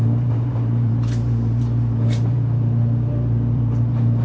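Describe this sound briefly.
Steady low hum and rumble of a moving train heard inside the carriage, with a few faint short clicks.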